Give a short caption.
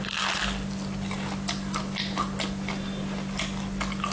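Close-miked biting and chewing of a crispy fried chicken leg: many small crunches and mouth clicks.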